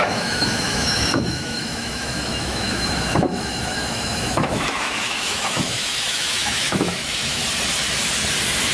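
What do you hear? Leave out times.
Steam locomotive 41 1144-9 hissing steam from around its cylinders while moving slowly.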